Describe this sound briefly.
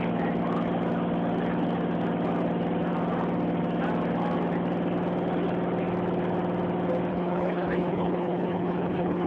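Mumbai suburban electric local train running, heard from inside the carriage: a steady electric hum over constant running noise.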